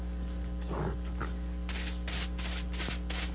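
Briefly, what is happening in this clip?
A small straw whisk broom brushing dirt off a brick, dusting it clean so it will bond to the mortar.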